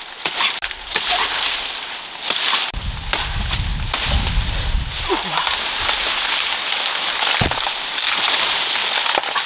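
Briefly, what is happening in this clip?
Blade chops and snaps into a banana plant's stalk while a bunch of bananas is cut free, irregular sharp knocks over the rustle of banana leaves.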